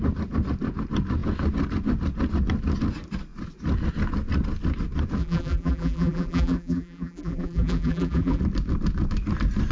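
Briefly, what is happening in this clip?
Cheese being grated by hand on a stainless steel box grater standing on a plastic chopping board.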